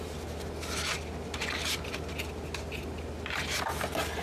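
Thick cardstock pages of a 12-by-12 paper pad being turned by hand: sheets rustling and flicking, with a few soft flaps about a second in and a quicker cluster near the end.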